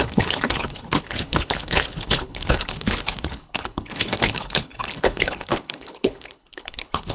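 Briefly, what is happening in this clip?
Plastic mineral-water bottle handled close to the microphone, crackling with many small clicks.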